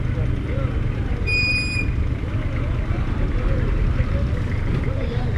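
Low, steady rumble of vehicle engines idling in the street, with faint voices of people in the background. A short, high beep sounds once about one and a half seconds in.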